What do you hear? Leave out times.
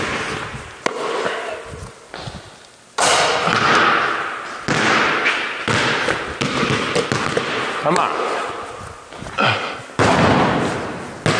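Basketballs bouncing on a concrete floor as they are dribbled and shot, a run of irregular sharp thuds, each with a long echo off the bare steel walls of a large empty barn.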